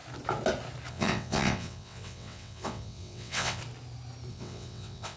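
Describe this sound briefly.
Spatula knocking and scraping against a nonstick frying pan while stirring dry red chillies frying in oil.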